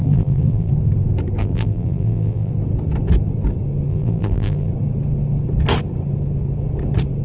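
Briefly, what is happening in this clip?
A steady low rumble in the background, with scattered small clicks of pliers and copper wire as the stripped ends are twisted together into one joint.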